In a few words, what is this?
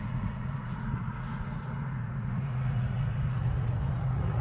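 vehicle engine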